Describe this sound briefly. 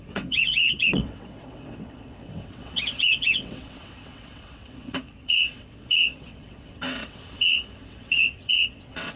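Whistled duck calls, high and short.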